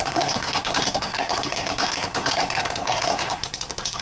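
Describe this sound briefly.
Computer keyboard being typed on fast: a dense, continuous stream of key clicks broken by a few short pauses.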